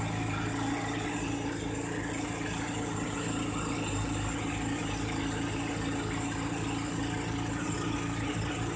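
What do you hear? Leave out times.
A motor running steadily, a low hum with a constant hiss over it.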